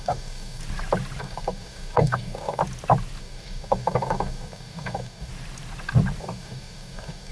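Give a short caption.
Handling noise on a fishing kayak.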